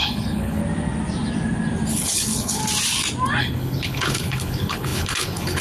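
A goat bleating twice, a short call near the start and a longer one about two and a half seconds in, with light metallic clicks and knocks in between.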